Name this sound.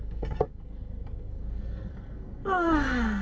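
woman's voice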